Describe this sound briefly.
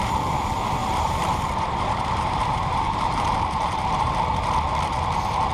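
Wind rushing over a bicycle-mounted camera and tyre noise from a road bike rolling along asphalt at speed.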